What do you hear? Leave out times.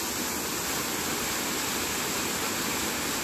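A small hillside waterfall pouring down a rock face: a loud, steady rush of falling and splashing water.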